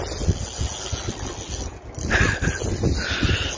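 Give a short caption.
Spinning reel being cranked as a hooked rainbow trout is reeled in, with wind buffeting the microphone.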